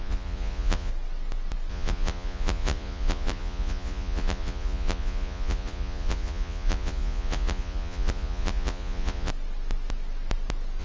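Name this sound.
hum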